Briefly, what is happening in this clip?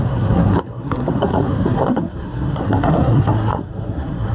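Inside a moving road vehicle: a steady engine hum under rushing road and wind noise that swells and fades.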